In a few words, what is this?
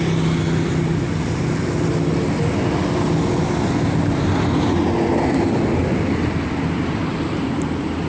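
vehicle engine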